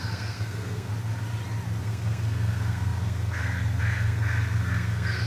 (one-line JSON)
{"title": "Haines Wharf Park, Edmonds, WA - Train #4: Haines Wharf", "date": "2019-07-23 08:23:00", "description": "Halfway between the Edmonds train depot and Picnic Point, we stop at tiny Haines Wharf Park, which is the only public access to the railroad tracks in the high-priced real estate along the waterfront -- albeit fenced-off, long-abandoned, and posted \"No Trespassing.\" We wait until a northbound freight rumbles past with nary a wave. The whole time I was waiting an unmarked security guard waited in his idling car behind me.", "latitude": "47.85", "longitude": "-122.34", "altitude": "9", "timezone": "America/Los_Angeles"}